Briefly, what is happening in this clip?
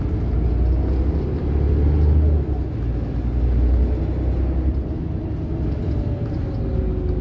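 Volvo B7RLE single-deck bus under way, heard from inside the passenger saloon: a steady low engine and road rumble, with a whine that rises and falls in pitch as the bus changes speed.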